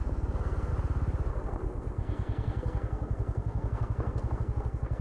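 Bajaj Dominar 400's single-cylinder engine running, its exhaust beating out an even, steady train of pulses.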